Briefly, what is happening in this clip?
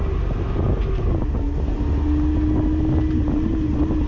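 Autocar/Heil front-loader garbage truck running at raised revs with a steady whine, as when it works its hydraulic packer.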